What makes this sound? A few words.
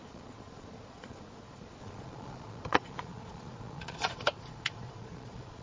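campfire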